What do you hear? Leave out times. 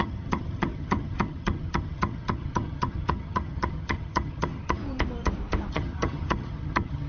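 Meat cleaver chopping crispy roast pork belly on a round wooden chopping block.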